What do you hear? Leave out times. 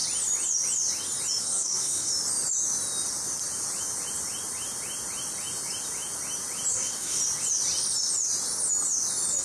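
Rainforest ambience: a steady, evenly pulsing insect trill.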